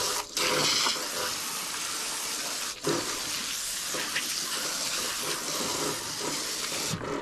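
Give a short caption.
A knife cutting a flounder's head off on a cleaning table, with scattered sharp knocks and crunches.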